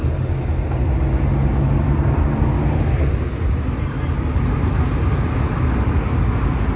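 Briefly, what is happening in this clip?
Steady engine and road rumble of a moving vehicle, heard from inside its cabin while it drives along a paved road. The engine note shifts a little at times.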